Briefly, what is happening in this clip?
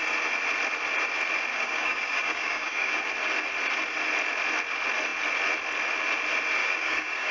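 Ultralight aircraft engine and propeller running at high power through the takeoff roll and climb, mixed with steady wind noise.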